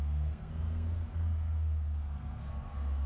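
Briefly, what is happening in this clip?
City street traffic.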